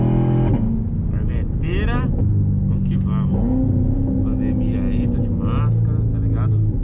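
A C7 Corvette's V8 engine heard from inside the cabin while driving in second gear. Its note drops about half a second in, rises again a little before the middle, then holds steady.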